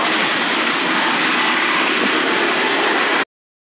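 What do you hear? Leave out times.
Steady outdoor background noise with faint, scattered high calls.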